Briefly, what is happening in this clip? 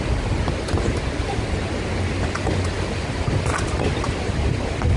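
Football being passed against a wall with alternate feet: a few scattered short knocks of kicks and rebounds off the wall, over a steady low background rumble.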